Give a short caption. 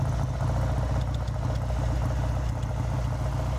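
An engine idling steadily, a deep, even running sound with no change in speed.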